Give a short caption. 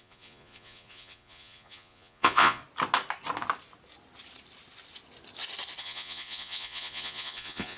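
Small stiff-bristled hand brush scrubbing a wet metal belt buckle in rapid back-and-forth strokes, working off oxide loosened by an oxalic acid soak.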